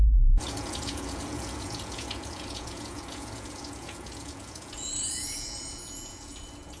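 A deep low boom cuts off under half a second in. Then a shower runs, water spraying and splattering steadily. About four and a half seconds in, a high chime swells up over it and fades.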